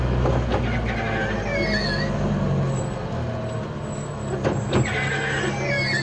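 Cab-over Mitsubishi L300 pickup engine running in first gear under a heavy load, heard from inside the cab; its low hum thins out about a second in. Windscreen wiper blades squeak across the dry glass twice, about four seconds apart, and a few sharp knocks from the cab and load come in between.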